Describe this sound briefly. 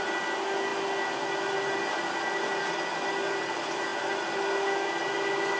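Apple Xserve rack servers' cooling fans running with a loud, steady whir.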